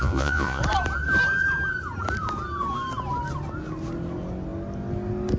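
Emergency vehicle sirens: a fast yelp rising and falling about three times a second over a slower wail that climbs, then falls away about three and a half seconds in, with a low vehicle rumble underneath.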